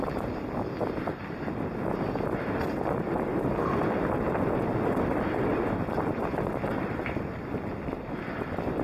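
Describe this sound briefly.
Wind buffeting the microphone of a camera on a mountain bike riding a dirt trail, mixed with tyre rumble and frequent small rattles from the bumpy ground.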